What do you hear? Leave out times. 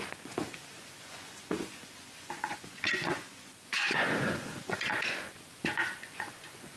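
A pair of dumbbells clinking and knocking as they are handled, set down on and picked up off the gym floor mat, with rustling movement in between.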